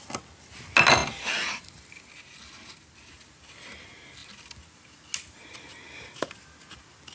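A chisel chops through a thin wooden inlay strip on the bench with a sharp snap about a second in, followed by a short scrape. Then there is faint rubbing and two light clicks as the strip pieces are pressed into the groove around the wooden box lid.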